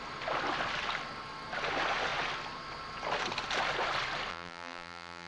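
Water splashing as a hooked fish thrashes at the surface beside the boat: three bursts of about a second each, the last the loudest.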